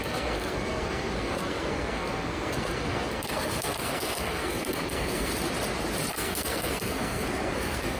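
Steady rush of a river flowing past, with a few light clicks and knocks partway through.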